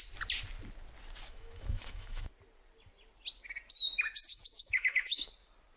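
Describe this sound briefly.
Small birds chirping.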